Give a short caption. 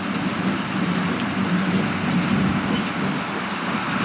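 New Holland tractor running steadily while pulling a New Holland small square baler through a hay windrow.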